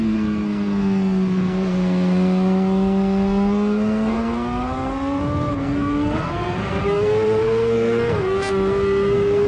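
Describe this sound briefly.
Onboard sound of a 2016 BMW S1000RR's inline-four engine at racing speed.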